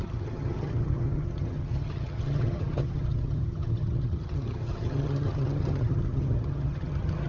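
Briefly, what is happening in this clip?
Wind buffeting the microphone of a moving camera, mixed with the rolling rumble of inline skate wheels on rough, cracked concrete. The sound is a steady low rumble that swells and dips unevenly.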